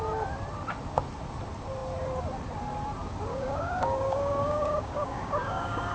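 Several brown hens clucking and calling over one another, some calls short and some drawn out and held or rising. A sharp click sounds just over half a second in.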